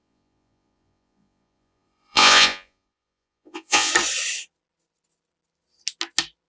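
Wooden panels of a Zassenhaus coffee mill's box handled on a workbench: a sharp clatter of wood on wood about two seconds in, a short scraping slide about a second later, then a few light taps near the end.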